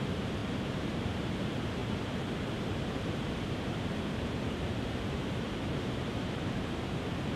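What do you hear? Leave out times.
Steady rush of water falling over a tiered rock waterfall into a shallow rocky creek, an even, unchanging roar.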